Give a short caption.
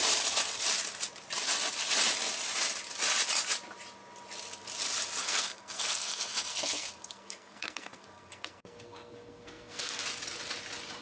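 Plastic oven bag crinkling and rustling in rapid irregular bursts as it is opened and pulled away from freshly baked loaves.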